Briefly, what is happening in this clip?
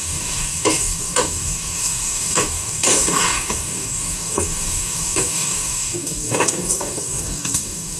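Mutton pieces frying in hot fat in a pan, sizzling steadily.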